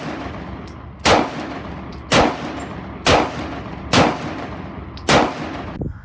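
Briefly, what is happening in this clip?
SIG Sauer P320-series 9mm service pistols (M17.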